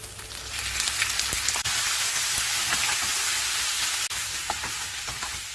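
Raw boneless chicken pieces sizzling in hot sesame oil as they go into the pan and are stirred with a wooden spatula, with a few light knocks of the spatula. The sizzle swells about half a second in as the meat hits the oil and eases slightly near the end.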